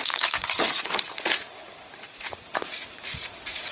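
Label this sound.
spray can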